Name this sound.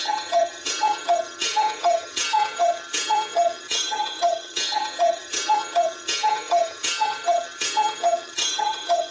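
cuckoo clock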